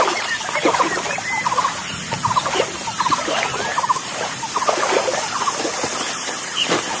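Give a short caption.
A chorus of short, high squeaky animal calls, some rising and some in quick little runs, repeating irregularly throughout.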